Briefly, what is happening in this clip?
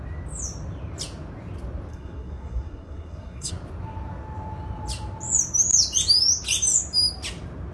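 Sayaca tanager singing.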